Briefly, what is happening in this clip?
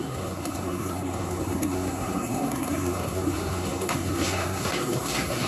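Diced chicken and vegetables sizzling in a hot wok, with a metal spatula scraping and clanking against the pan as they are stir-fried. A steady low hum runs underneath.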